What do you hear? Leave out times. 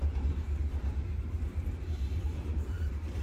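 Florida East Coast Railway freight train's hopper cars rolling past, a steady low rumble of wheels on the rails with a few faint clicks.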